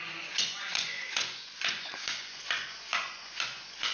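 Playing cards dealt one at a time onto a pile, each landing with a sharp snap, about two a second.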